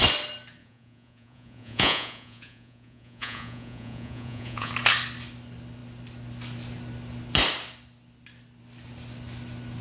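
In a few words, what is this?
airsoft pistol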